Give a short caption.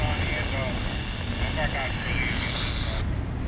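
CSX double-stack container train rolling past, its wheels rumbling steadily over the rails.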